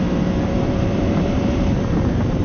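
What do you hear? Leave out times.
Porsche 956 race car's twin-turbo flat-six engine heard onboard, running hard through the gears.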